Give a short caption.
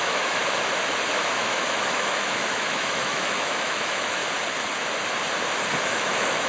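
Ocean surf breaking and washing onto a sandy beach.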